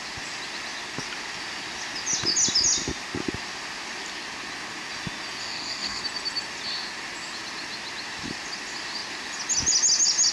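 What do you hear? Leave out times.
Songbirds calling.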